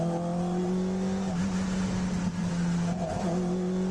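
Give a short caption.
Racing Hillman Imp's 1150cc rear-mounted four-cylinder engine running hard at racing revs, heard from inside the cabin.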